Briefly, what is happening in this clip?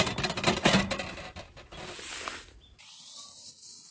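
Handling sounds of camp gear: a Snow Peak flat burner being set into the aluminium IGT table's frame, and the table's aluminium top panels being lifted and moved. The sound is scattered light clicks, taps and scraping.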